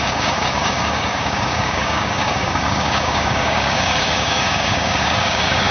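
Handheld hose-fed blowtorch burning with a steady, unchanging rushing hiss as its blue flame heats a titanium razor handle for heat anodizing.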